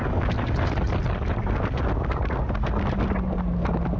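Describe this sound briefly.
Honda S2000 four-cylinder engine, fitted with an aftermarket header and single-exit exhaust, revving high around 7,000 rpm as the open roadster is driven flat out on track. Heavy wind buffets the microphone throughout.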